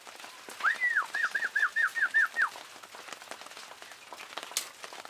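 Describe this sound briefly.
A bird calling.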